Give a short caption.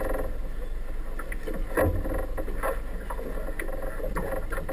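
Steady low hum aboard a docked boat, with a few sharp knocks and thumps and faint muffled voices at times.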